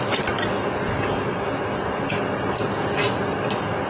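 Tarot cards being handled and laid down on a cloth-covered table: several faint, crisp snaps and slides of card stock, spread through, over a low steady hiss.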